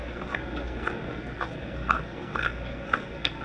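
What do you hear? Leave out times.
Close-miked chewing of a mouthful of Cap'n Crunch pancake, with a scatter of short wet mouth clicks and smacks.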